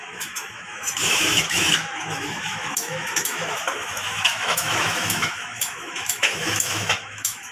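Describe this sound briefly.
Industrial sewing machine stitching a leather glove.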